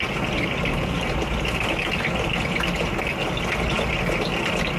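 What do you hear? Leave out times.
Steady rain falling: an even hiss dotted with many small, quick drop ticks.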